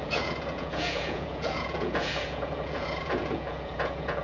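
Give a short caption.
Mack truck's diesel engine running.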